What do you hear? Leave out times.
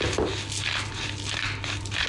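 Glass jar and bottles clinking and knocking on a kitchen countertop while oil is poured into the jar.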